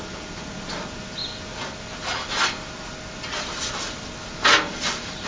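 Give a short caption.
Sheet-metal windscreen panels of a gas cooking table being handled and slotted onto the table frame.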